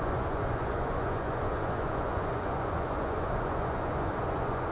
recorded close to midnight from a terrace overlooking the setesdal valley - heard are wind, a waterfall (about 1km away, but fully visible) and very occasionally a passing bird.
Norway, 18 July 2012